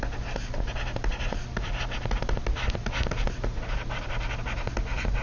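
Stylus writing on a tablet screen: many quick taps of the tip with light scratching as words are handwritten.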